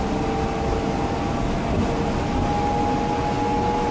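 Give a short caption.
Inside a 2014 Nova Bus LFS city bus under way: steady rumble of the Cummins ISL9 diesel and road noise, with a whine from the driveline. The whine holds steady.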